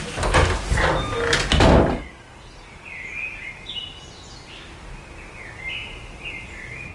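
A hospital room door swung shut, with rustling and movement before it and one sharp, loud knock as it closes about two seconds in. Afterwards faint bird chirping, a few short sliding calls.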